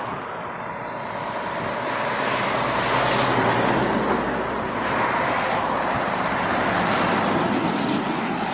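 Heavy trucks carrying excavators on low-bed trailers passing close by on a highway. Their tyre and engine noise swells and fades twice, loudest about three and a half and seven and a half seconds in.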